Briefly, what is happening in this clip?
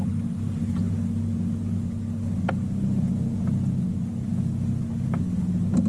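Steady low hum of a bass boat's motor running, with a few light clicks over it.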